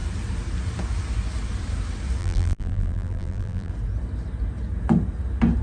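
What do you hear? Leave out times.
Chopped onion sizzling in hot oil in a frying pan, a steady hiss.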